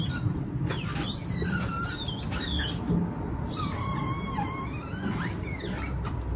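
Window-cleaning squeegee's rubber blade squeaking as it is drawn across wet glass: a string of short squeals that rise and fall in pitch, with a longer wavering squeal about three and a half seconds in. A knock at the very start.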